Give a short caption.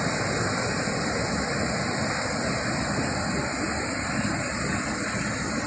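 Shallow rocky stream rushing over stones and small cascades: a steady, even rush of water.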